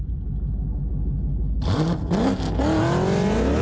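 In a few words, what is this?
car engine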